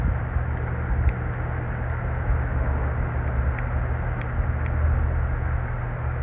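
Steady background hiss with a low hum throughout. A few faint, light clicks sound as hard cured resin pendants are picked up and handled.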